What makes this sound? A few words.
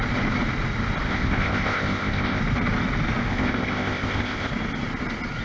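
motorcycle engine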